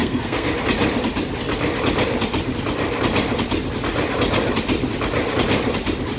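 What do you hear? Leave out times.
TRA EMU3000 electric multiple-unit express train passing close by: a steady loud rumble of steel wheels on the rails, with a quick run of clicks as the bogies cross rail joints.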